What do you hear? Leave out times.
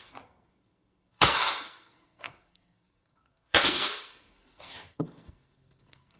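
Nails being driven into wooden wall studs and a sill plate by a pneumatic framing nailer and a hammer.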